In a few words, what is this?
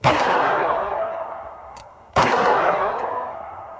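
pistol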